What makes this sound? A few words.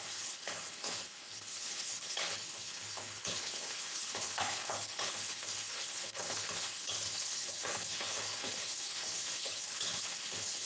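frying onions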